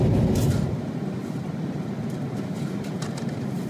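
Steady airliner cabin noise, a low engine drone with air hiss. It drops over the first second to a quieter, even level.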